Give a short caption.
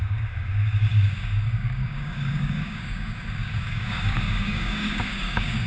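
Wind rushing over the camera microphone in a tandem paraglider's flight.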